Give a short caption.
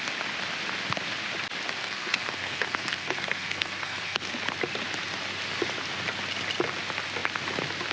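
Heavy rain falling steadily, with many individual drops ticking sharply on nearby surfaces.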